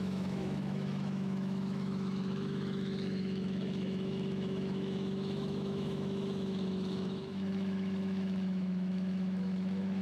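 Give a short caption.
Lamborghini Murciélago LP670-4 SV's V12 through a Reiter exhaust, idling steadily.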